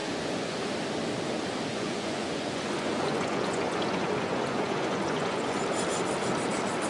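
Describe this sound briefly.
Shallow rocky stream running steadily.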